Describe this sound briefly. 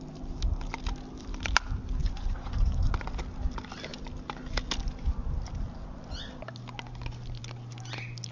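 Siberian husky gnawing on a deer antler: irregular clicks and scrapes of its teeth grinding on the hard antler.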